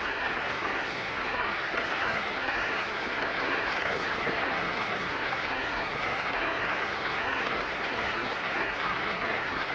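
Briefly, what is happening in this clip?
Large audience applauding in a concert hall, a dense, steady applause that holds at an even level throughout.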